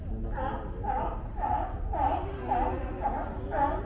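California sea lions barking: a regular run of about seven calls, roughly two a second, starting about half a second in.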